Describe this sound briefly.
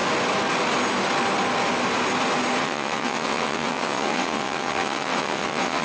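Industrial spray-drying plant running: a loud, steady rushing hum of fans and air through the ducting, with a few steady tones.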